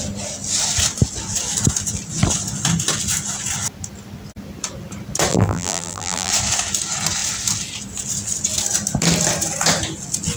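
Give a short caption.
Hands crushing pressed baking soda cups into loose baking soda powder: irregular soft crunching, crumbling and squeaky packing of the powder.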